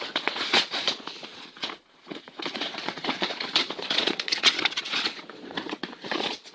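Paper manila envelope and its packing material crinkling and rustling as hands rummage through them: a dense run of small crackles with a short pause about two seconds in.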